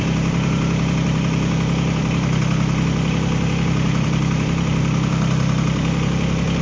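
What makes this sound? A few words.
excavator engine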